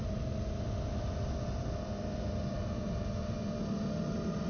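Motor and propeller of an FPV model aircraft buzzing at a steady pitch, heard from the onboard camera, with wind buffeting over the microphone.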